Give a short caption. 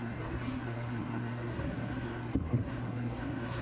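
Water boiling hard in the base of a stainless steel steamer pot, a steady rumble with a low hum under it, steaming fish in the tier above. A few light clicks come through it.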